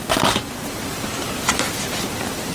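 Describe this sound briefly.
A plastic DVD eco case being handled and opened.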